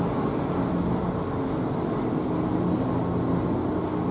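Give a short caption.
W. S. Darley Champion outdoor warning siren coasting at low speed after its short alert test, giving a faint, uneven low hum under a steady outdoor rumble.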